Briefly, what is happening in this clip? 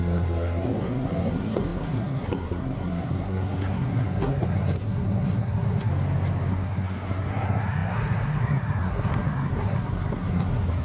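A loud, steady low engine drone runs throughout, with a few scattered clicks and knocks over it.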